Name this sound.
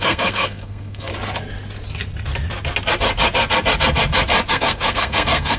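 sandpaper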